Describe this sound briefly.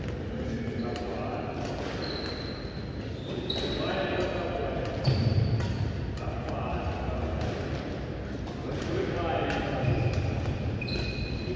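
Badminton rackets striking a shuttlecock in a quick back-and-forth rally, a rapid string of sharp pops, with sneakers squeaking on the court floor several times, all echoing in a large hall.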